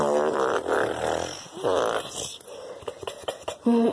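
A human voice imitating monster roars and growls in a few rough, wavering bursts over the first two seconds or so. Light clicks and taps follow.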